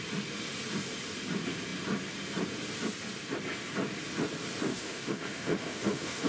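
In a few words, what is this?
steam locomotive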